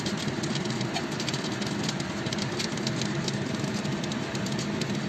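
Rotisserie oven running with a steady low hum from its motor and fan, with fine crackles of chicken fat sizzling as the bird roasts on the spit.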